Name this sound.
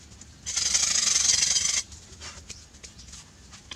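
stone scraping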